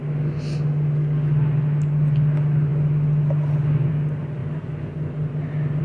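A steady low hum, with a few faint clicks and rustles of a cardboard box and paper leaflet being handled.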